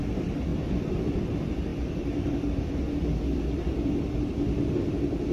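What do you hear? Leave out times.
Steady rumble of a train running at speed, heard from inside the passenger carriage.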